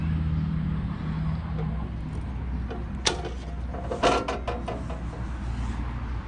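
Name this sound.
cut-off saw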